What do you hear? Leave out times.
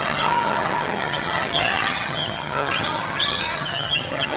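Basketball game sounds in a gymnasium: the ball bouncing on the hardwood court and sneakers squeaking, over crowd voices and shouts echoing in the hall.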